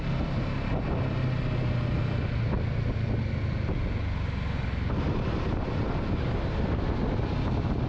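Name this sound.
wind noise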